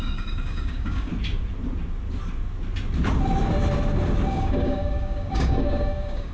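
Passenger doors of a JR East E501 series train closing at a station stop: a two-note door chime repeats while the sliding doors run shut, and the doors meet with a loud thump a little past halfway through.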